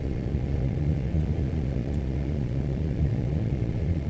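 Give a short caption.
Steady rumble of a Lufthansa Boeing 747-8 heard from inside the economy cabin.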